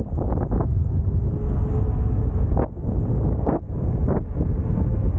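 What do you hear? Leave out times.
Wind buffeting the microphone during an electric skateboard ride, over a steady low rumble of wheels on the road, with a few sharp knocks from bumps in the surface.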